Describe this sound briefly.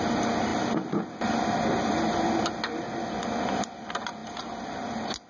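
Scattered sharp clicks and light knocks of hand tools and engine parts being handled, as an ignition coil is set aside and a long socket extension is worked in toward a spark plug. Underneath is a hiss that swells and drops away suddenly several times.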